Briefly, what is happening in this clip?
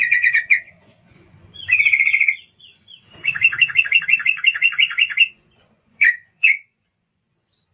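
Yellow-vented bulbul (trucukan) calling.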